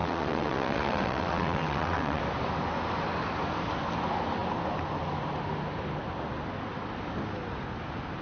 Traffic AMB-T001 - hamilton ontario
traffic ambience made in hamilton ontario in january 2023